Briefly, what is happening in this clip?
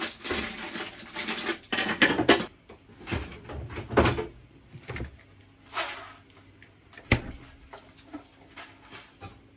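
Dishes and cutlery being loaded into a dishwasher's racks: a string of separate knocks, clinks and clatters.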